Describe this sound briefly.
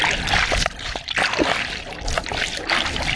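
Water splashing and sloshing, loud and irregular.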